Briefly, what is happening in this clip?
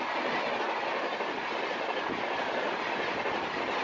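Indian Railways superfast express train passing at speed.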